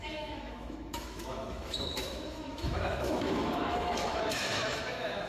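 Doubles badminton rally in a large echoing hall: sharp racket hits on the shuttlecock and footfalls on the wooden court floor, with players' voices calling out in the second half.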